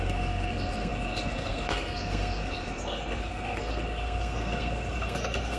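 A single sharp knock about one and a half seconds in, over a steady faint two-tone hum and low rumble, with a few light ticks near the end.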